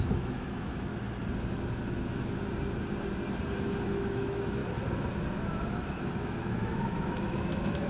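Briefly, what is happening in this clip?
Seoul Subway Line 8 train pulling out of a station and gathering speed into a tunnel, heard from inside the car: a steady rumble of wheels on rails.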